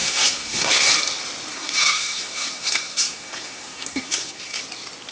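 A bowl of snacks being handled and eaten from: irregular light clatters and rustles, loudest about a half and one and a half seconds in.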